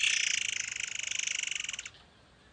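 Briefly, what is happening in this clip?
Caged murai air songbird calling.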